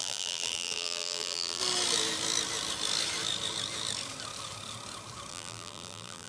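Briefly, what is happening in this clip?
Electric motor and gear drive of a radio-controlled scale crawler truck whining, the pitch rising and falling with the throttle as it crawls.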